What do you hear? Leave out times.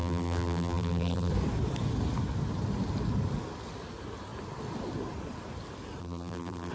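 Wind rushing over the microphone with the road noise of a vehicle riding along a wet road.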